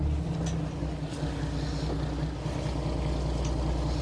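Fishing boat's engine running steadily, a low hum under the deck, with a few light clicks near the end.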